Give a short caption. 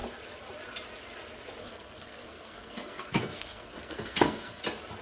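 Fish pieces in tomato sauce sizzling steadily in a frying pan, with scattered sharp clicks and knocks.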